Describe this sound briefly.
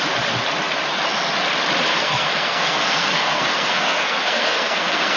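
Steady rush of the Orange River's floodwater flowing past the pump pontoons.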